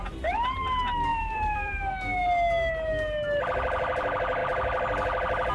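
Police car siren: one tone sweeps up and then falls slowly for about three seconds. It then switches to a rapid pulsing warble of several tones, over a low rumble.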